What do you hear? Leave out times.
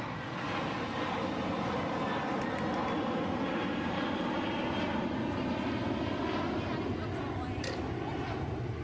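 An aircraft flying over.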